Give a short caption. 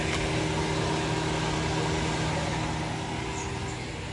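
A Daihatsu Terios's 1.5-litre four-cylinder petrol engine idling steadily.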